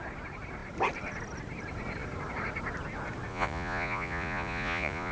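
Frogs calling in a chorus from the reservoir, many rapid pulsed croaks overlapping. A few sharp clicks cut through: about a second in, midway, and near the end.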